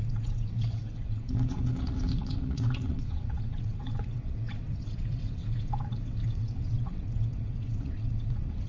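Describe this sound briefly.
Tap water running into a stainless steel sink and splashing over hands and fish being rinsed, with a steady low hum underneath.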